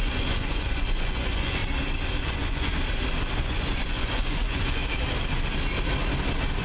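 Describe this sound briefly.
Coal hopper cars of a freight train rolling past: a loud, steady rumble of steel wheels on the rails that does not let up.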